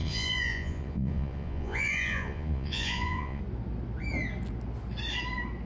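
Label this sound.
cat meow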